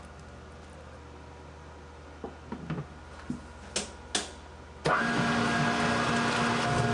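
Commercial spiral dough mixer: a low steady hum and a few knocks and clicks, then about two-thirds of the way through the motor comes on loud and runs with a steady whine as it kneads the dough.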